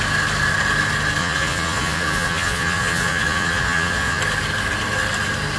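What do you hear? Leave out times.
Electric drive motors turning hand coffee grinders at 144 RPM as they grind medium-roast beans: a steady mechanical whine with a low hum under it.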